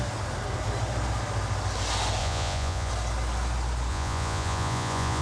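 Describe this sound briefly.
Ford Mustang Mach 1's V8 engine idling steadily, with an even low exhaust note.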